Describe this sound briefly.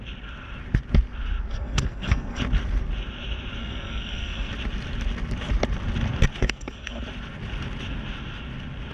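Wind rushing and buffeting over a helmet-mounted camera's microphone during a parachute descent.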